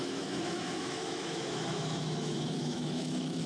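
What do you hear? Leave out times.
Several race trucks running laps on a short oval, the engines rising and falling in pitch as the pack goes around the turns and passes by, loud throughout.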